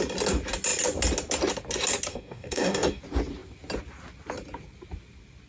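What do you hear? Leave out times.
Rapid clicking and rattling of plastic and metal parts, in several bursts with short pauses, as the chrome handle tube is worked into the base of a Sanitaire SL635B upright vacuum by hand.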